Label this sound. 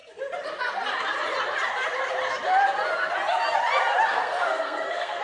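laughter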